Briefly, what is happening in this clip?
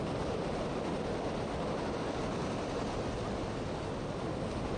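Ocean waves breaking and surf washing through an inlet, with wind buffeting the microphone. A faint low drone of boat engines runs under the surf.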